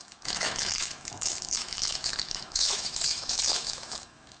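Foil wrapper of a Topps Chrome trading card pack torn open and crinkled by hand, a crackling rustle that starts about half a second in and stops a little after four seconds.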